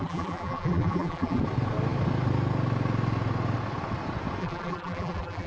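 Coach bus diesel engine running as the bus crawls through a tight hairpin bend, its low note swelling in the middle as it pulls around the turn. A few knocks come about half a second in, and a thin steady whine runs above the engine until near the end.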